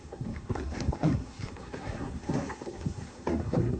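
Choppy water lapping and slapping irregularly against a small boat's hull, with wind buffeting the microphone.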